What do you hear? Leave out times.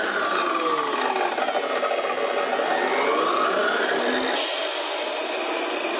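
Abrasive chop saw (metal cut-off saw) running and cutting through a steel coil spring, a continuous grinding whine.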